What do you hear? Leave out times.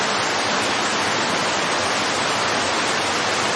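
Steady rushing of water from the man-made waterfall on Seoul's Cheonggyecheon stream: an even, unbroken hiss of falling water.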